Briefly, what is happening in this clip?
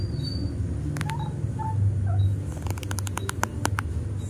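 Baby macaque giving short high squeaks and chirps.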